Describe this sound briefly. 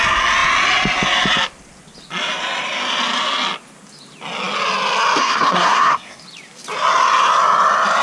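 Great blue heron giving about five long, harsh, raspy squawks one after another with short pauses: distress calls of a bird held down while being freed.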